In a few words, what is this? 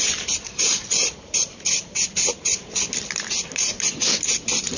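spray can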